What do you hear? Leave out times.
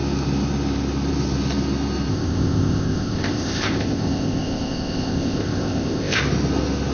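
Steady low electrical hum with a few scattered short clicks and knocks of grocery packaging being handled.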